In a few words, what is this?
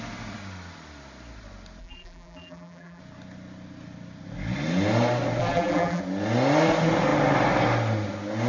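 car exhaust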